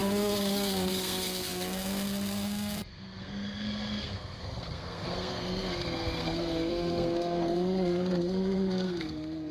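Small-engined 1400cc rally cars running hard on a gravel stage. First one car pulls away at high revs, with a strong hiss over the engine. After an abrupt cut about three seconds in, another car comes closer, its engine note rising and dipping as it changes gear and lifts off.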